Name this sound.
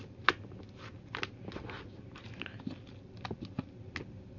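slime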